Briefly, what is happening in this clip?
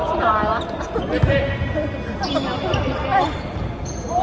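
An indoor volleyball rally in an echoing sports hall: players shout and call to each other, and the ball is struck with sharp smacks several times.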